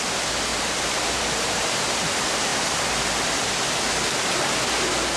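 A steady, even rushing noise, like running water, with no distinct splashes.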